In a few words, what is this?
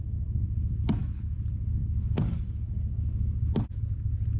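hammer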